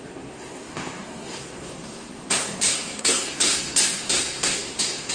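Ratchet wrench clicking in quick, even strokes, about ten at roughly three a second starting about two seconds in, as a 10 mm bolt holding a scooter's fuel injector is backed out. A few light metal taps come before.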